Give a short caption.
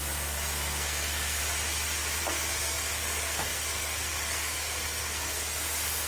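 Large log bandsaw mill running steadily, a strong low hum under a broad hiss, as it saws through a big trembesi (rain tree) log.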